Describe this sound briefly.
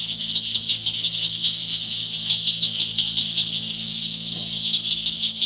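Dusk chorus of frogs and insects in a swamp: a steady high-pitched trill.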